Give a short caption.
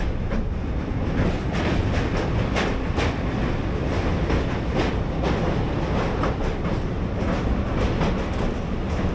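Passenger train running at speed: a steady, loud rumble with dense, rapid clattering of wheels over the rails.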